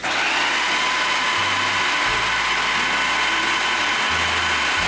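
Electric food processor grinding dal with ginger, garlic and green chilli into a coarse batter: the motor starts abruptly just after the start and runs at a steady high whine.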